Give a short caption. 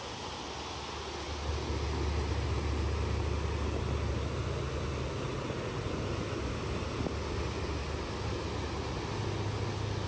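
A passenger boat under way at speed: a steady low engine rumble under the rush of its churning wake.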